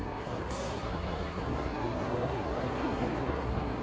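Steady roar of road traffic from an elevated expressway and the street beneath it, heard from above, swelling slightly in the middle as vehicles pass.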